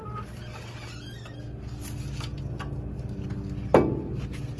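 Two sharp clanks with a short ring, a little under a second apart near the end, as the removed brake caliper is handled and hung on a bungee cord. A steady low hum runs underneath.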